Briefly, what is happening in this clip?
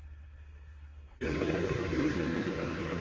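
Crawler bulldozer's diesel engine working, with the clatter of its steel tracks as it pushes and climbs through dirt.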